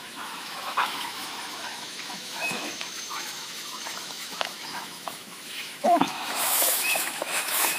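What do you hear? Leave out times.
A dog quietly chewing and tugging on its leash: faint scattered clicks and rustles.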